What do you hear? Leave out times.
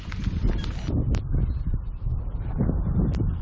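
Rain falling steadily on the water and the boat, an even hiss.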